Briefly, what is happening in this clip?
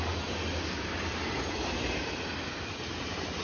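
Freight train flatcars loaded with concrete blocks rolling past close by: a steady rumble and clatter of steel wheels on the rails.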